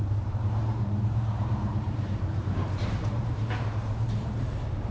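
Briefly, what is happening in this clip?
Steady low hum of a motor vehicle's engine running nearby, over street background noise.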